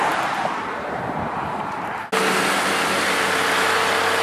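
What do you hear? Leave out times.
Heavy diesel machinery running, with a broad engine rumble heard in three abruptly cut takes.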